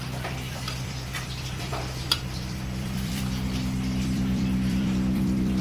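A hand squishing and mixing fish pieces through thick mustard paste in a steel bowl, with a few light clicks against the metal. Under it a steady low hum starts suddenly and grows gradually louder.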